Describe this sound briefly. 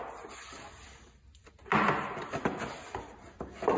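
Hard plastic engine shroud being handled and worked into place over a lawn-tractor V-twin engine: irregular knocks, clunks and scrapes, with a few sharper knocks.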